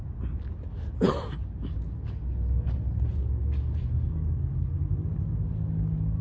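A vehicle engine running at idle as a steady low rumble, with one short, loud hiss about a second in.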